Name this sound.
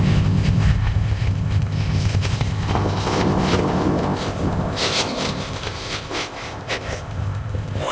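motorcycle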